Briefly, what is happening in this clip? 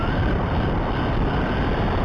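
Onboard sound of an electric RC car on asphalt: the electric motor's whine rises and falls over and over with the throttle through the corners, over loud rumbling road and vibration noise on the car-mounted microphone.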